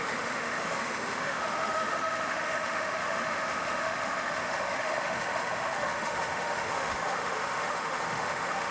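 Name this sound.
diesel engine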